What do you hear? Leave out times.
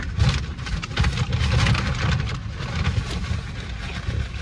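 Close-miked eating and handling noises.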